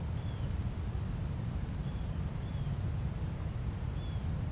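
Lakeshore ambience: crickets or other insects drone steadily at two high pitches, a bird gives about five short chirps, and a steady low rumble underlies it all.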